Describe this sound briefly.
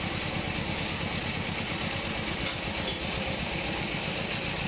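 Horizontal band sawmill running steadily, its motor and blade going without a break, with rattling and clatter from the machine and its log carriage on the rails.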